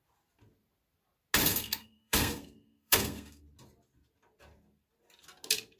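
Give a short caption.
Irregular knocks and clunks on a desktop computer's sheet-metal case as a part is worked loose with a screwdriver and by hand.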